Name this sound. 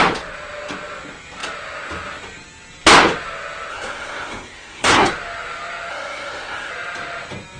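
nail gun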